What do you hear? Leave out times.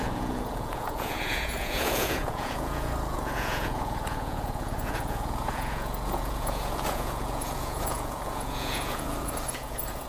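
Motorcycle engine running steadily while riding, with wind and road rush on the microphone.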